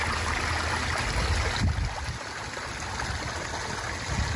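Steady rush of running water with a low rumble underneath; it grows quieter about two seconds in.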